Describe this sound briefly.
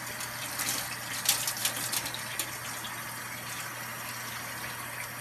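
Kitchen faucet running steadily into a stainless steel sink while an African grey parrot bathes under the stream, with sharp splashes and spatters as it flaps and shakes its wet feathers.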